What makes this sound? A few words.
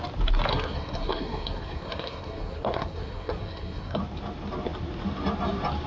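rain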